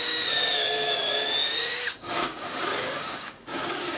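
Cordless drill boring into a pine 2x4. The motor runs at a steady whine that stops sharply about two seconds in, then it runs again more quietly and unevenly as the bit works in the hole.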